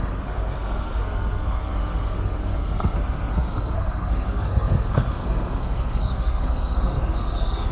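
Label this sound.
swift chick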